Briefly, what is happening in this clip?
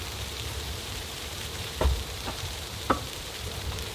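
Steady rain falling.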